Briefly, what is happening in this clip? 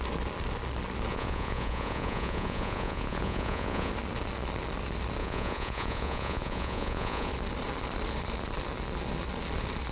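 E6010 stick-welding arc on a 1/8-inch rod running a root pass, stitched back and forth along the joint: a steady, dense crackle and hiss. This is the 'torch noise' kept up all the way down the joint, the sign that the root is penetrating.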